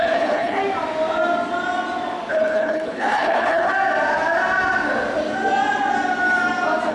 Madrid, Spain - Madrid courtyard arguments
Cheap hotel in Madrid, arguments between woman and husband, singing...
sony MS microphone. Dat recorder